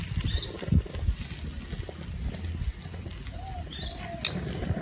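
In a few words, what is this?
sizzling food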